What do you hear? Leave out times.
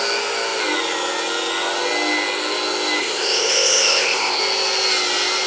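Electric angle grinder with a wire wheel running steadily as it scrubs rust off a rusty metal bandsaw table.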